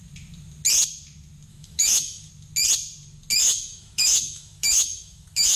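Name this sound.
lovebird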